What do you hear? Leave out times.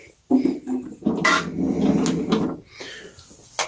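Hard parts of a vintage Electrolux canister vacuum being handled.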